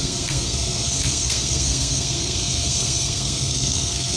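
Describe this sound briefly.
Open-field ambience with no gunshot: a steady high insect drone over a low wind rumble, with a few faint clicks from the shotgun being handled.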